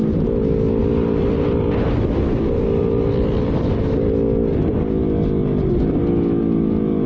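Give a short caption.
Motorcycle engine running on the move.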